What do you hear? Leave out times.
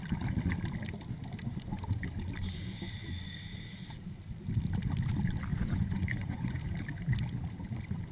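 A diver's breathing heard underwater: four brief hissing inhales, with long bubbling exhales between them.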